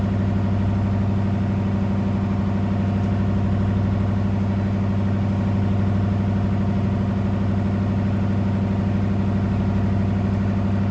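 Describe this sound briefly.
Boat engine running steadily underway, a loud, even drone that holds the same pitch throughout.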